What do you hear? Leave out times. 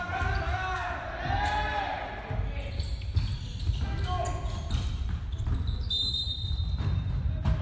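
Basketball bouncing on a gym floor during play, with many short sharp thuds echoing in a large hall, mixed with players' voices.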